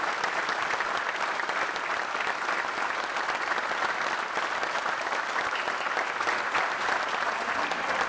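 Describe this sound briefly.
An audience applauding, a dense, steady clapping that holds at an even level throughout.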